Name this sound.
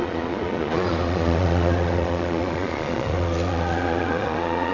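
roller coaster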